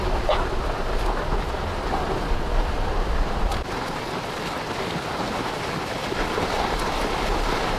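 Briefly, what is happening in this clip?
Steady rain falling on surfaces, with scattered single louder drop-like taps.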